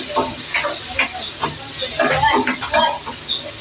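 Spatula stirring and scraping browned onions, garlic, ginger and green chillies around an aluminium karahi in a series of short strokes, over a steady hiss of frying oil.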